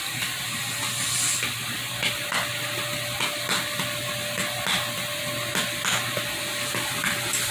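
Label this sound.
clicks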